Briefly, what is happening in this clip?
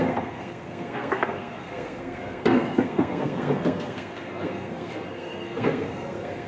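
Rosengart foosball table in fast play: the ball and plastic players knocking and clacking at irregular moments over a steady rattle of the rods.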